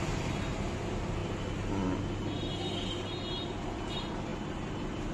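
Steady low background rumble and hum, with a few faint high-pitched tones in the middle.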